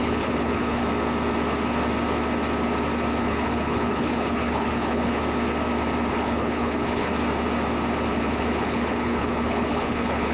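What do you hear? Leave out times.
Steady machine hum with a few constant tones.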